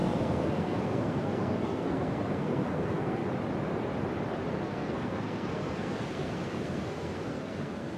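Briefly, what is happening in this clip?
Ocean surf breaking and washing in.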